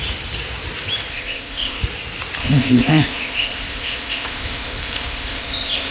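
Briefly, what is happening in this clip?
Small birds chirping again and again in short high calls.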